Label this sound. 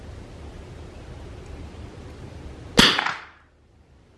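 rifle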